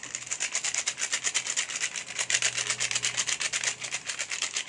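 A foil seasoning sachet of Royco being shaken over a wok to pour out the powder, crinkling in a quick, even rhythm of several shakes a second.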